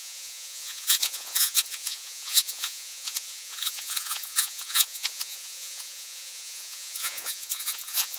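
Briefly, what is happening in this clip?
Scattered clinks, rattles and knocks of sheet-metal parts and hardware being handled as a metal parking-lot light housing is taken apart, over a steady hiss.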